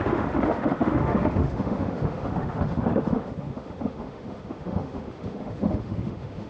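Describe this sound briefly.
Thunder.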